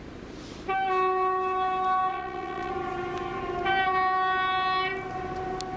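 Horn of an SM42 diesel shunting locomotive sounding two long blasts about three seconds apart, the lower notes carrying on between them and fading out near the end.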